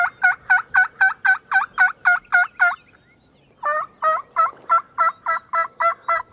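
Turkey yelping: two long series of loud, evenly spaced yelps at about four a second, broken by a short pause about two and a half seconds in.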